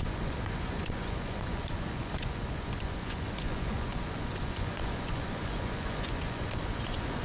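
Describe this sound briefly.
Paper pages of a small hand-made flipbook snapping off the thumb one by one as it is flipped.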